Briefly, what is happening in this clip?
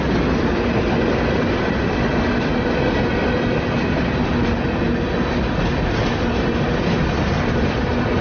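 Covered hopper cars of a freight train rolling past close by: a steady, loud rumble of steel wheels on the rails, with wheels clicking over the rail joints.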